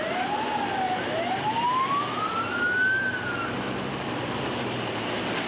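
Emergency vehicle siren wailing, its pitch rising and falling in sweeps, then stopping about three and a half seconds in. Road and engine noise of traffic continues beneath it.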